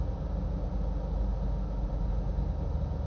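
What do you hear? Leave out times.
A low, steady rumbling drone with several faint held tones above it, unchanging throughout: an ambient drone soundtrack.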